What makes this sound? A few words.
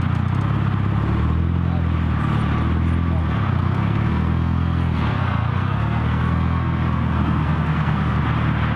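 car engine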